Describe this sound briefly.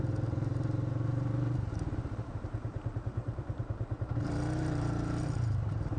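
Yamaha FZ150i's single-cylinder four-stroke engine running under way.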